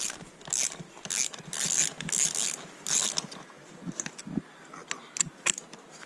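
Ratchet wrench clicking as a bolt is tightened down firmly, about six quick strokes roughly half a second apart, then fainter clicks and a sharper knock near the end. These are the freshly threadlocked starter-clutch bolts of a small four-stroke dirt bike engine being torqued.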